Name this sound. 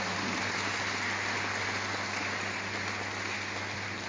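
audience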